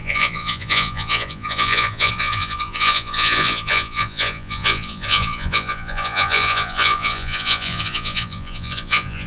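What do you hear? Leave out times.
Metal spoon stirring ice cubes in a glass tumbler of juice: quick, irregular clinks of spoon and ice against the glass, with the glass ringing on underneath.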